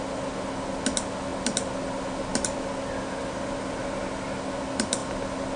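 Computer mouse button clicked four times, each a quick double click of press and release: three about a second apart, then a longer pause before the last, over a faint steady hum.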